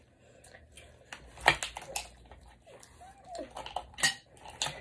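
Scattered clicks and clinks of tableware during a meal: a fork against a plate and lobster shell being handled, with the sharpest click about one and a half seconds in.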